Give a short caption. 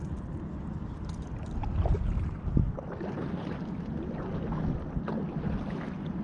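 Kayak paddle strokes splashing and dripping in the water, at an uneven rhythm, with wind rumbling on the microphone.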